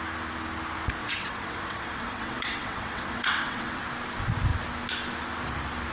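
Sharp plastic clicks and snaps, about five spread over several seconds, as the plastic casing of a power bank is pried apart by hand, with one duller low knock about four seconds in.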